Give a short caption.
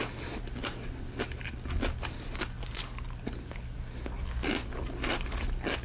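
Close-miked biting and chewing of a loaded sub sandwich: irregular wet mouth clicks and crunches.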